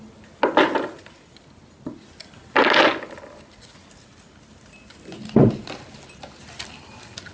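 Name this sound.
plant pot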